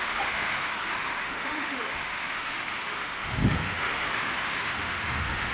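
Steady hiss of falling rain. A little past halfway comes a brief, louder low thump, followed near the end by a low rumble.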